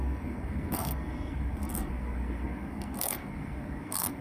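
Emery-board nail file scraping in short downward strokes against the free edge of a fingernail, about five separate strokes, filing off overhanging nail polish.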